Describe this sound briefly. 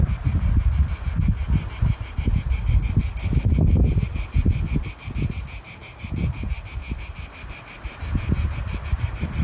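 Steady chorus of insects chirring in a fast, even pulse.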